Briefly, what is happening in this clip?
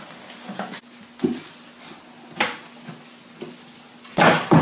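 Scattered knocks and clacks from handling a tie-down strap and its buckle against the cooler.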